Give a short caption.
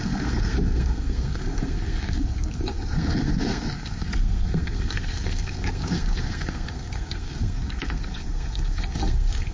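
Water sloshing and splashing around a fishing kayak, in irregular swells, over a steady low rumble.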